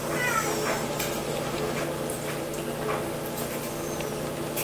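A newborn goat kid gives one short, high, meow-like bleat about half a second in, with a few light clicks of its hooves on the wooden floor over a steady low hum.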